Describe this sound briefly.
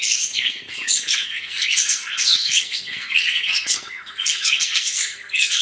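A group of caged budgerigars chattering and warbling without pause, a dense run of high chirps and squawks.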